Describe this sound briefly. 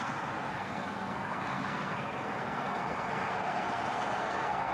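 Massey Ferguson 640 combine harvester running as it cuts wheat, a steady mechanical rush that rises and falls in level.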